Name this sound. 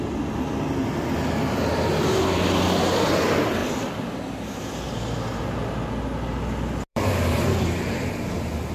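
bus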